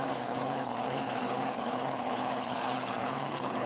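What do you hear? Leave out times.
Supercharged dragster engine idling.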